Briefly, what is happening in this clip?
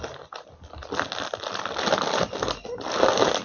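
A crinkly foil snack packet crumpling and rustling as it is bitten and tugged with the teeth to tear it open without hands.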